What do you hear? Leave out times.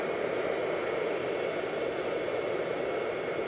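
Hair dryer used as the blower of a charcoal-briquette furnace, running steadily: a motor whine over the rush of air forced down a steel pipe into the burning can.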